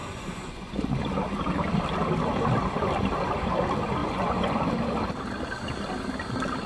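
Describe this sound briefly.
Muffled underwater sound through a camera's waterproof housing.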